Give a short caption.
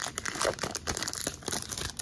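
Wrapper of a 2019 Topps baseball card pack being torn open and crinkled in the hands: a run of crackles.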